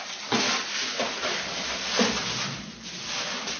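A cardboard box being opened by hand: flaps pulled back and the packing inside rustling, with a few sharper crinkles and knocks.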